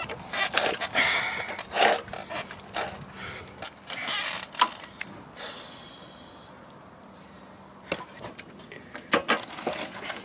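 Garelli Noi moped being pedal-started without the engine catching: the pedal and drive clatter and knock in irregular strokes. There is a quieter lull around the middle, then more pedalling, loudest near the end.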